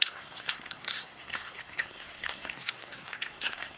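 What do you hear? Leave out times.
Three Rhodesian Ridgeback puppies, about three weeks old, lapping and chewing milk-soaked cereal rings from a plastic plate, their first food other than their mother's milk. It is a dense, irregular run of small wet smacks and clicks.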